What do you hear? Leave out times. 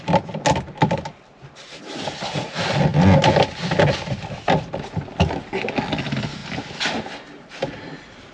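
A steering-column component being worked by hand to snap into place: irregular clicks, taps and scraping.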